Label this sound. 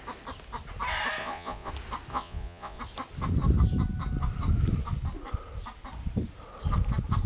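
cow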